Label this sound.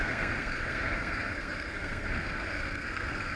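skis on snow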